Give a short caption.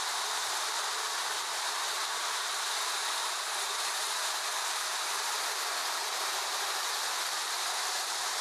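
Several tinplate electric toy trains running at once on three-rail track, making a steady, even running noise that does not change.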